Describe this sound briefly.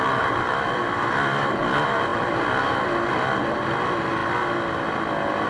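Honda CRF450X's single-cylinder four-stroke engine running continuously while ridden, its pitch rising and falling with the throttle.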